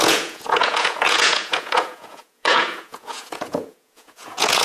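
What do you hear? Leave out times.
A tarot deck being shuffled by hand.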